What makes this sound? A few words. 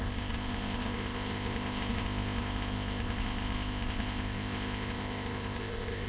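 skid steer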